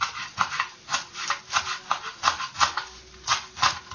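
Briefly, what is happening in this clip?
Kitchen knife chopping spring onions on a plastic cutting board.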